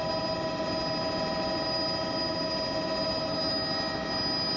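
Helicopter in flight heard from inside the cabin: a steady, loud engine and rotor drone with a constant whine of several steady tones over a dense low rumble.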